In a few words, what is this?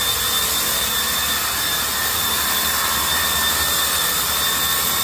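pressure washer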